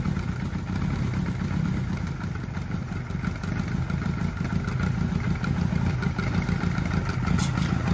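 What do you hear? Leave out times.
1977 Kawasaki KZ1000's air-cooled inline-four engine running on its first startup after an engine rebuild.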